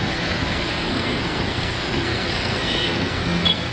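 Heavy city traffic on a rain-soaked road: a steady wash of tyre hiss on wet asphalt mixed with engines. A few brief high-pitched squeaks come about three seconds in.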